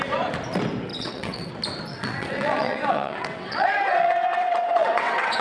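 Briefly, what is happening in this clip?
A basketball bouncing and being dribbled on a hardwood gym floor during a game, with players' and spectators' voices echoing in the hall.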